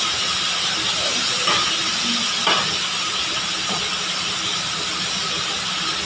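Steady hiss and low hum of a stove and extractor hood, with sharp clicks of a metal utensil against a large aluminium pan as chicken is stirred: two clear ones a little under two and under three seconds in, and a fainter one about four seconds in.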